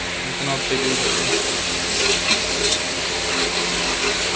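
A metal ladle stirring onion-tomato masala as it sizzles in an aluminium pot, with the ladle now and then scraping the pot, over a steady low hum. Freshly added garlic and ginger are frying in the masala.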